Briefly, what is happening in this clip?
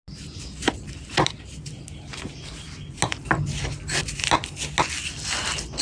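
Wooden spoon mashing and stirring butter into brown sugar in a glass bowl, knocking and scraping against the glass. A few separate taps come first.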